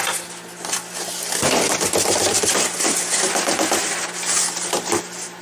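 Large cardboard shipping box being handled and tipped, with paper packing inside rustling and crackling. A few light scrapes at first, then a dense run of crackling rustle from about two seconds in until about five seconds in.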